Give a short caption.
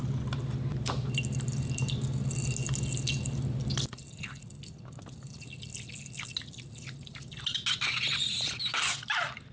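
Water from a balloon spurting and dripping into a glass bowl.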